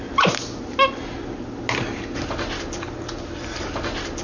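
A capuchin monkey gives two short calls, the first falling in pitch and the second a brief high chirp, followed by a single sharp click just before two seconds; after that only a faint steady room hum.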